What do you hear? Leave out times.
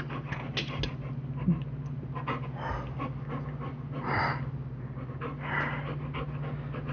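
Saint Bernard puppy panting in irregular breaths, with a rubber chew toy in its mouth.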